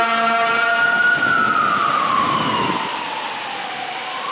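Fire engine siren wailing: its pitch rises for about a second and a half, falls slowly, then starts rising again near the end. For the first second and a half an air horn blares over it, then stops.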